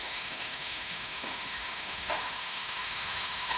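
Small battery-powered electric motor of a motorised Thomas toy train running: a steady thin whine over a whirring hiss, with a few light taps as it is handled and set down.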